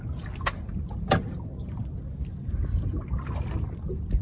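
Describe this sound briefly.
Water lapping and gurgling against a small boat's hull, over a steady low rumble.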